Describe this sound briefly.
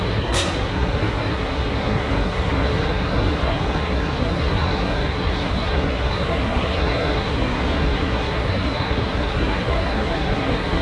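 Diesel-electric locomotive hauling a V/Line passenger train, running with a steady heavy rumble.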